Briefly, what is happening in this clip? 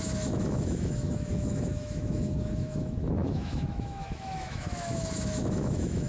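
F-35 fighter jet's F135 turbofan engine rumbling as it flies past.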